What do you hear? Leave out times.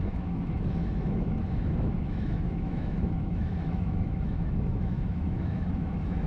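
Steady wind and road noise on a GoPro's microphone while riding a road bike.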